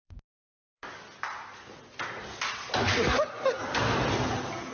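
A person crashing into a table football table and falling onto a hard floor: a run of knocks and clatter building to a loud jumble of thuds about three to four seconds in, then fading.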